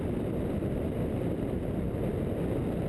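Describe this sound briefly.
Airflow rushing over the camera's microphone during a paraglider flight: a steady, loud, low rushing noise.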